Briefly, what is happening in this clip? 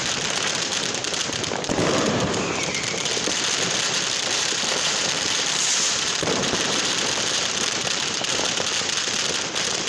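New Year's fireworks and firecrackers going off.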